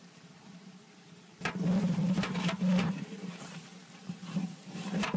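A long ladle stirring and scraping through a spiced mixture of onions and pulses in a huge metal cooking pot, with repeated scrapes and knocks against the pot. This starts suddenly about one and a half seconds in, after a quieter steady low hum.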